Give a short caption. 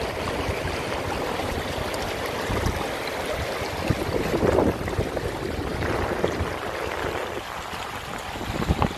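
Shallow water running and trickling over beach stones and pebbles in a steady rush.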